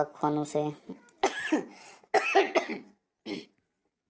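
Brief speech, then a person coughing twice, about a second apart, with a short, fainter throat sound shortly after.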